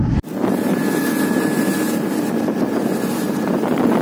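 Motorboat under way at speed: a steady engine drone mixed with rushing water and wind on the microphone. The sound cuts out for an instant about half a second in and resumes with a higher, steadier engine tone.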